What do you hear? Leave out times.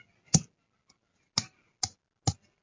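Stone roller of a shil-nora grinding stone knocking down on ginger and garlic cloves on the stone slab to crush them, about eight sharp knocks at uneven intervals.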